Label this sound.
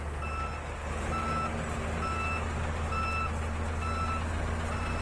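reversing alarm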